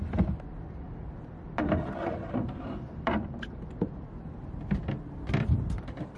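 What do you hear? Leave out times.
Footsteps and an irregular run of knocks, clunks and rattles as a person boards a fibreglass sailboat and opens its companionway sliding hatch to climb below.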